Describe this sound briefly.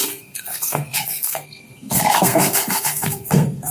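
Hands kneading a soft ball of flour dough on a wooden rolling board: faint, irregular pressing and rubbing sounds.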